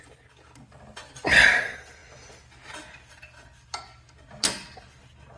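A few sharp metallic clicks and knocks from a spark plug boot being pushed back onto a newly fitted snowblower spark plug, the loudest about a second in.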